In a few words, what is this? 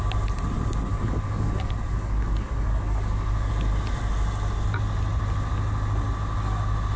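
boat engine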